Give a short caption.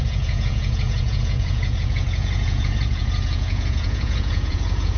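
1970 Mercury Cyclone GT's stock 351 Cleveland V8 idling steadily. Its exhaust runs through turbo mufflers that dump in front of the rear axle, with no tailpipes.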